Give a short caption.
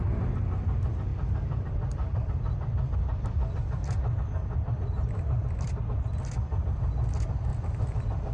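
Narrow-gauge train rolling along the track: a steady low rumble with scattered sharp metallic clicks and clanks.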